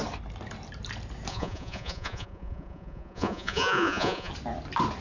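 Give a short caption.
Small children's hands mixing and squishing powder paint and water into a thick wet paste in a tray, a wet, messy mixing sound, with young children's voices over it.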